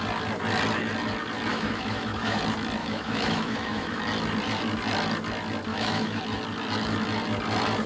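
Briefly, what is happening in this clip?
Concrete mixer running.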